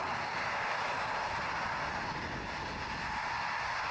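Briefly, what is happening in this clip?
Boeing 737-800's CFM56-7B turbofan engines running at taxi power, a steady jet whine and hiss that swells and eases gently as the airliner taxis.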